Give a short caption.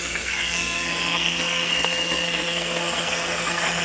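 Hammer A3 31 jointer-planer with a helical cutterhead surfacing an old pallet board.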